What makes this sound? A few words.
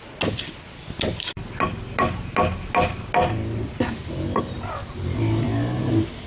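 wood chopping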